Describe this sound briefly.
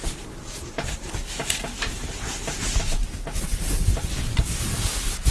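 Woven fabric zipper pouch handled close to the microphone: cloth rustling and scratching with many small irregular clicks and a few soft bumps.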